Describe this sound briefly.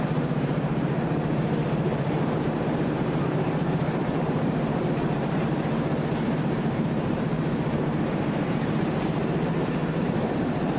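Freight train passing: loaded centerbeam lumber cars rolling by on steel wheels with a steady rumble and some clacking of the wheels, over the low, continuous drone of the EMD SD38 locomotive's 16-cylinder diesel working under load.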